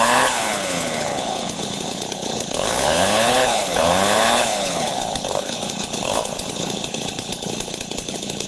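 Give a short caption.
Large two-stroke chainsaw ripping lengthwise through a log to mill planks, running at high revs under load for long steady stretches.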